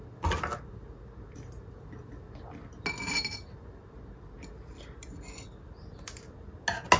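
Long metal tweezers clinking against a glass terrarium cylinder and the gravel inside it: a few scattered clicks, one with a brief glassy ring about two and a half seconds in, and a quick clatter of two or three louder clicks near the end as the tweezers are laid down on the table.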